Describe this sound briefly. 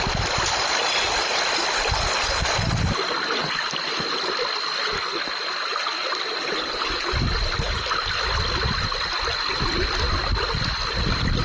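A shallow, rocky stream running with a steady rushing hiss.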